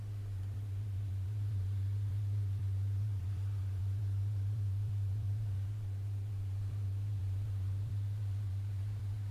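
A steady low hum, the loudest sound throughout, with kinetic sand faintly crumbling as a plastic scoop cuts through it.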